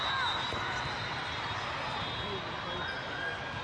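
Echoing ambience of a busy indoor volleyball hall: a steady wash of crowd chatter and shouts from many courts, with short shoe squeaks and one sharp knock of a ball less than a second in.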